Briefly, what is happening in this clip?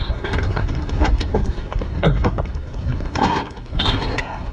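Rubbish being rummaged through in a plastic wheelie bin: plastic bags rustling and drink cans and glass bottles knocking and clattering in irregular bursts, as cans and bottles are pulled out and added to a boot-load of empties.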